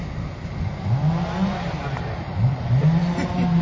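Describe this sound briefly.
Kenworth log truck's diesel engine revving under load.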